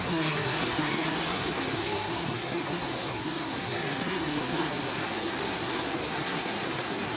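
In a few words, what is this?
engine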